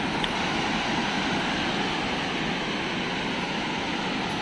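A fast mountain river rushing, a steady unbroken noise of water.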